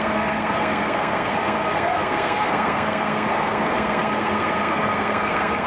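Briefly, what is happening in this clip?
JR Central 211 series 5000 electric train running at a steady speed in a tunnel, heard from just behind the cab: a steady rumble of wheels on rail with a constant hum held at one pitch.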